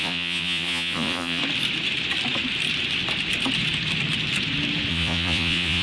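A hail storm falls steadily on the nest and surrounding branches: a constant hiss, with many small ticks of hailstones striking. Under it, a male long-eared owl gives short, low hoots about every three seconds, hard to hear through the storm.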